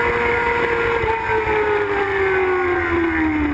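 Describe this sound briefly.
Sport bike engine at high revs, heard onboard.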